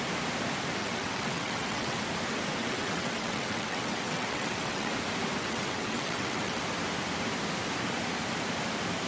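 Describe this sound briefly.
Hirataki waterfall: water pouring down steadily in a dense, even rush of noise with no breaks or changes.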